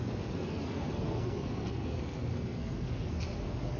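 Budd M3 electric multiple-unit train running past and away on the track, a steady low rumble of wheels on rail with a couple of light clicks.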